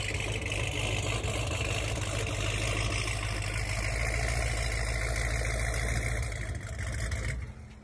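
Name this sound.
SUV engine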